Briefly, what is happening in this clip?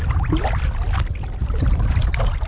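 Kayak paddle strokes splashing and dripping in the water.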